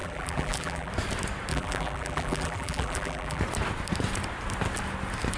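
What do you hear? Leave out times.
A horse's hooves beating steadily as it moves under the rider.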